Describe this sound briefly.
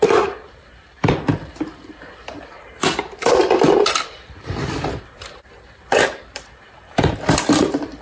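Miniature plastic toy trash bins being picked up, tipped and set back down by hand, their contents dropping into a plastic wastebasket: a string of short clatters and knocks on a tile floor, with a few longer hissy rustles.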